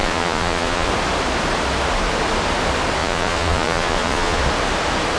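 Falls of Orchy river cascades rushing over rocks: a steady, even rush of white water.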